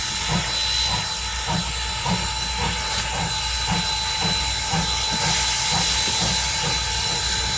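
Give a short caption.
Norfolk and Western No. 475, a 4-8-0 steam locomotive, working past with a passenger train.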